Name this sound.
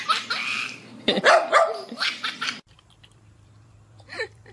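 dog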